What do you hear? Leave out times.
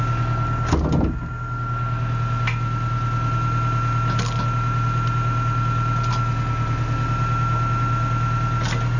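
Tractor engine running steadily at low revs to power a tractor-mounted Carroll Engineering hydraulic log splitter.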